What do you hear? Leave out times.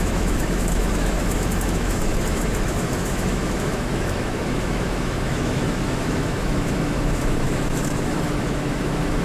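Scania DC9 230 hp five-cylinder diesel of a Scania K230IB coach running under way, with road rumble; its engine note rises and falls several times.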